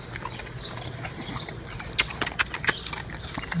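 Small pit bull-type dog chewing and licking a treat, with a scatter of sharp little clicks, most of them between two and three seconds in.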